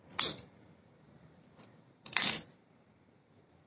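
Steel scissors snipping through a bundle of yarn twice, about two seconds apart, trimming the ends of a woollen flower, with a faint click between the cuts.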